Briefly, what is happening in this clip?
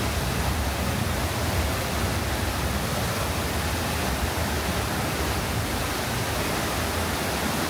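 A torrent of water rushing steadily: the flood effect released in a staged earthquake scene on a studio soundstage.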